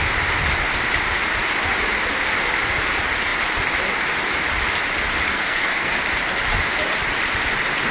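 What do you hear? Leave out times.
Heavy rain falling steadily in a downpour.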